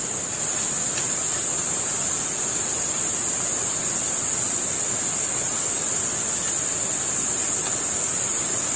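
Steady, unbroken high-pitched drone of a tropical forest insect chorus, over an even low hiss of background noise.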